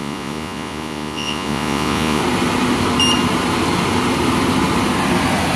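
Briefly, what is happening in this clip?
Water boiling hard in a saucepan for a moment.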